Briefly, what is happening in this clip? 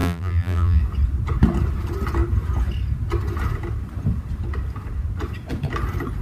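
Scattered light taps and clicks over a low steady hum.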